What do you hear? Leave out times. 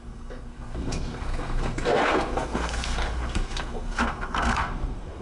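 Handling of a wooden apartment door: a few faint clicks.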